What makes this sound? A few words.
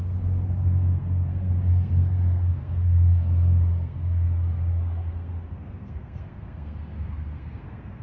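car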